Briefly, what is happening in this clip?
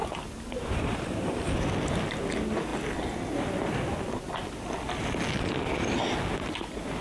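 A person chewing and biting boiled quail eggs with the mouth close to the microphone, with scattered short wet clicks and smacks.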